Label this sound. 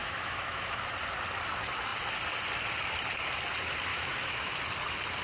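waterfall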